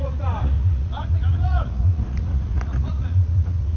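Voices shouting across a football pitch during a match, two short calls in the first two seconds and fainter ones after, over a steady low rumble.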